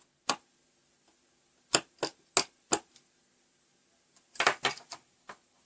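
Light, sharp clicks and taps from a small screwdriver and wires being handled at a dimmer board's screw terminals as the wires are fastened: scattered single clicks, with a quick cluster of them about four and a half seconds in.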